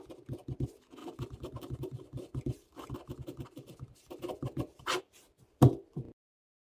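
Ballpoint pen writing on paper in quick short scratching strokes, then one longer stroke about five seconds in, and a sharp clack near the end as the pen is dropped onto the paper.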